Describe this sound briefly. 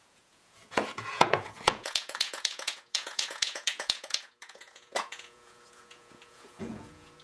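Workshop handling noises.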